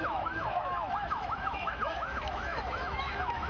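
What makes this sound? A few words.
siren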